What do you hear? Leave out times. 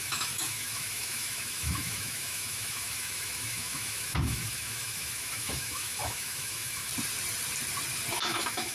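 Diced green pepper and garlic sizzling steadily in hot oil in a frying pan.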